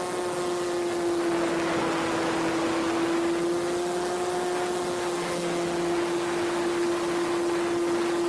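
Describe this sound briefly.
A small electric RC plane's motor and propeller heard from the onboard camera in flight: a steady whine with overtones that swell and fade, over a constant rush of wind across the airframe.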